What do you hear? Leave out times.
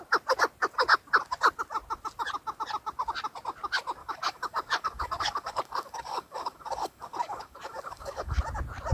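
Chukar partridge calling, a long run of fast, repeated clucking notes.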